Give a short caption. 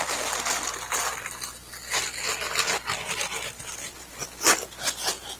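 Plastic packaging crinkling and rustling as it is handled.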